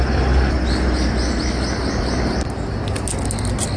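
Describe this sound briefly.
Insects chirping in fast, even pulses over a steady low rumble of outdoor ambience.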